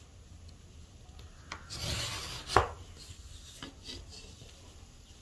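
Tailor's chalk scraping across cotton fabric on a table in one stroke about two seconds in, ending in a sharp click, followed by a few fainter scratches.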